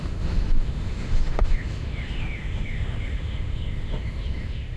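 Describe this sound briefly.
Songbird calling.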